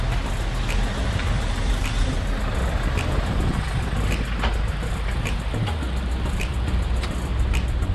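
Steady rumbling ride noise from an electric bicycle on the move, with scattered light clicks.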